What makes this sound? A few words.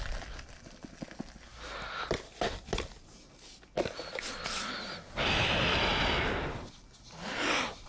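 sigh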